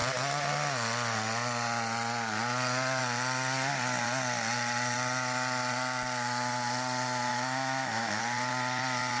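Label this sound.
chainsaw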